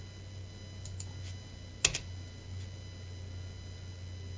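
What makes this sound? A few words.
computer keyboard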